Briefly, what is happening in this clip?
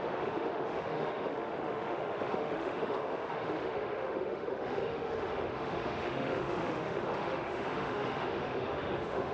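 Heavy battle ropes whipped in continuous rapid waves, slapping and rattling against a rubber gym floor.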